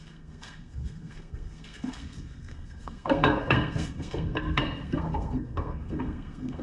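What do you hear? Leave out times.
Steel camshaft being drawn out of an engine block by hand.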